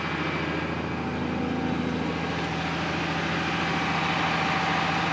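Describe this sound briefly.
International Harvester 3288 tractor's six-cylinder diesel engine running steadily, heard from beside the baler it is hitched to.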